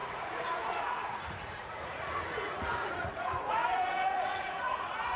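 A basketball being dribbled on a hardwood court, a run of low thumps, over steady arena crowd noise. Voices call out around three and a half seconds in.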